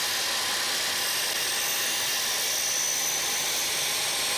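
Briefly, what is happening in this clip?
Makita slide compound miter saw running at speed as its blade is brought down for a first test cut through a newly fitted wooden zero-clearance insert.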